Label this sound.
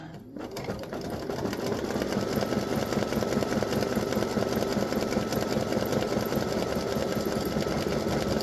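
embroidery machine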